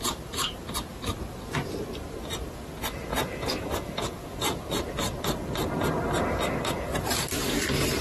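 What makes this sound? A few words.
pen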